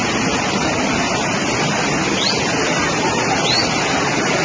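Muddy floodwater rushing down a street in a flash flood: a steady, loud, unbroken roar of turbulent water.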